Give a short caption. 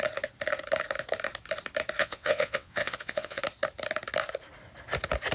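Fingernails tapping and scratching on a small butterfly-print paper-covered item, making quick soft clicks and papery scratches.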